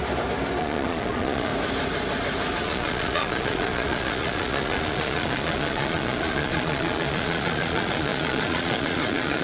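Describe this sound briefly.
Vermont Railway diesel locomotive running as it hauls a train of tank cars slowly past, with a steady engine note and the rumble of the train rolling by.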